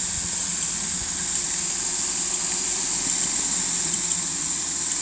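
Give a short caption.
Off-road vehicle's engine idling steadily.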